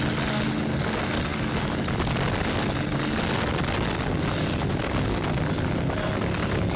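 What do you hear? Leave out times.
Offshore powerboats running flat out on open water: a steady engine drone under rushing water, spray and wind buffeting on the microphone.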